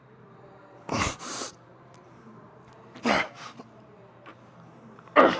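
A weightlifter's forceful exhalations under strain, three hard puffs of breath about two seconds apart, one per repetition of a heavy set.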